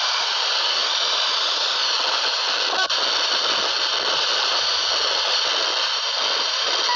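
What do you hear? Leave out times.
Sony ICF-F12USB portable radio's speaker hissing with static as the tuning knob is turned between stations.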